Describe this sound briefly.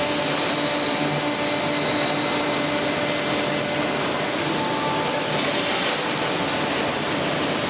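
Running machinery of an automated bottle palletizing line: a steady, loud rush of drives and conveyors.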